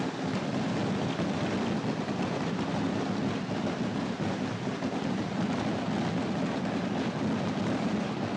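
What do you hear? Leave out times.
Massed voladores (Asturian stick rockets) firing in an unbroken barrage. Countless launches and bangs blur into one steady, dense crackling roar that never lets up.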